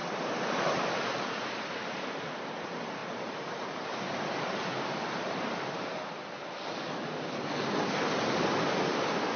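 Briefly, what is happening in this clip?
Sea waves crashing into a sea cave.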